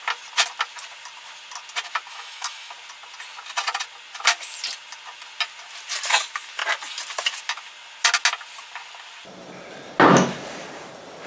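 Small metal hand tools clicking and scraping against a hydraulic bottle jack as a screwdriver and then pliers work at its oil filler plug. The clicks come irregularly throughout, with a quick run of three sharper clicks a little before the end and one louder knock shortly after.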